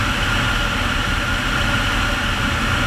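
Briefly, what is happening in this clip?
Air Tractor 502XP crop duster's Pratt & Whitney PT6A turboprop engine and propeller running steadily at flying power, heard inside the cockpit as a loud, even drone with rushing air and a steady high turbine whine.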